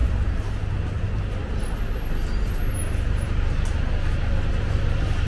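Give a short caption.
Busy city street ambience: a steady wash of road traffic with a continuous low rumble, with no single vehicle or event standing out.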